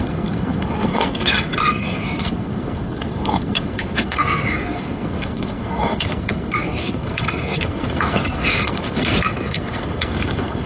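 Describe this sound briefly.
A utensil clinking and scraping against a small camping pot while food is scooped out and eaten.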